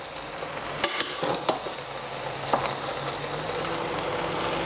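A metal spoon stirring and turning chicken biryani rice in a stainless steel pot, with a few sharp clicks of the spoon against the pot. A steady sizzle from the hot pot runs underneath.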